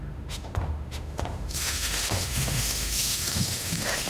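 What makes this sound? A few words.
plastic wrap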